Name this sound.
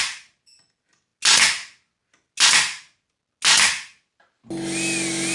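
nailer and drill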